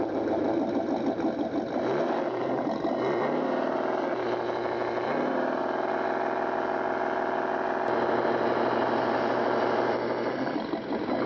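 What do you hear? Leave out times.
Truck engine sound running and revving, its pitch rising and falling several times as the revs change.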